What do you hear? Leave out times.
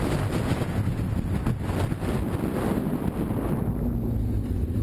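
Heavy wind rush over the microphone from a Suzuki GSX-R sportbike at speed, with a steady engine drone underneath.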